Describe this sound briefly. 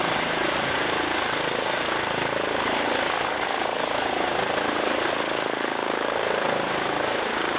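Airbus H135 T3 twin-turbine helicopter with a Fenestron shrouded tail rotor, hovering and setting down on a helipad: steady rotor and turbine noise that gradually eases in level as it settles onto the pad.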